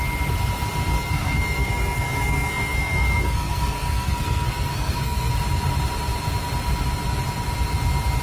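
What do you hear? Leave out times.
FlashForge Creator Pro 3D printer running a dry print with no filament loaded: a steady low hum and a steady tone, with a higher stepper-motor whine that comes and goes in stretches as the print head moves.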